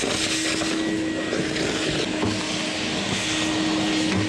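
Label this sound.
shop vacuum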